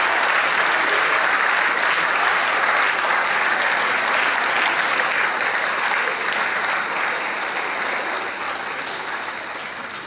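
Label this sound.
applause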